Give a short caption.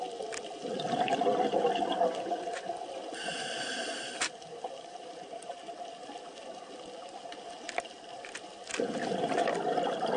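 Scuba diver breathing through a regulator, about four breaths: each a short hiss as air is drawn through the demand valve.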